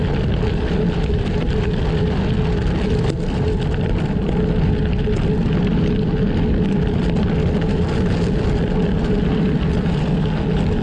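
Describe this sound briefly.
Gravel bike's Continental Terra Speed 700x40 tyres rolling fast over a gravel track: a steady rumble and hiss with a constant hum under it.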